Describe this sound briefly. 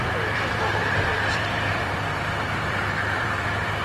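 A passenger train pulling away: a steady rumble and rail noise from its coaches, slowly fading as the train recedes.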